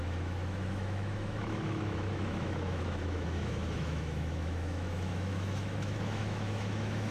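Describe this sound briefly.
Bandit wood chipper's diesel engine running steadily at high speed while tree limbs are fed in and chipped, the engine note dipping slightly and recovering a few times as it takes load.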